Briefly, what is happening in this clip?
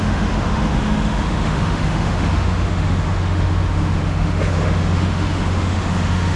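Street traffic.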